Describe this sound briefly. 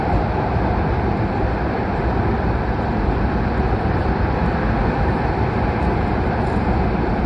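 H5 series Shinkansen train running through the Seikan Tunnel, heard from on board: a steady, even running noise that does not change over the whole stretch.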